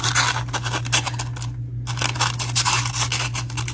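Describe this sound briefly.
Waxed paper crinkling and crackling as it is handled and pressed down onto a paper napkin.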